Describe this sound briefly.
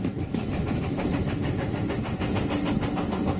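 Steam train heard from a carriage behind GWR Manor-class 4-6-0 locomotive 7828 Norton Manor: a loud, steady hiss of steam over the rush and rumble of the coaches on the rails.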